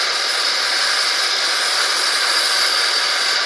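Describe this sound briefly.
Backpacking gas-canister stove burning with a steady hiss under a small pot of water being heated.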